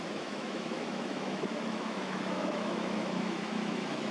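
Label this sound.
ambient noise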